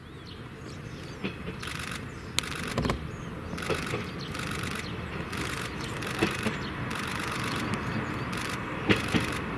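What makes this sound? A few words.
train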